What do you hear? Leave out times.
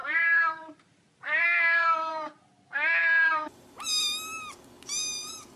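Cats meowing, one clip after another.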